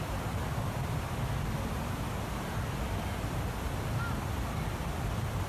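Steady rush of water pumped across a sheet-wave surf simulator, loud and even throughout.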